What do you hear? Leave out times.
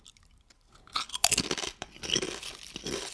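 Doritos Roulette tortilla chips being crunched and chewed in the mouth.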